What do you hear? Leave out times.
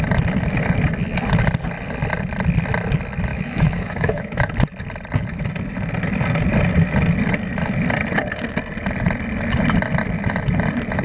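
Mountain bike riding down a dirt trail.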